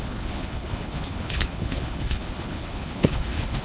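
Reading cards being handled and drawn from the deck: a few short, sharp ticks and snaps against a quiet room.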